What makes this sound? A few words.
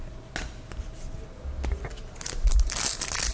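card pack wrapper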